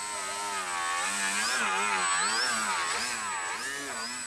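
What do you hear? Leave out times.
Yak 55M radio-controlled aerobatic model plane's motor and propeller, its pitch rising and falling continuously as the throttle is worked through low-level manoeuvres and hovering.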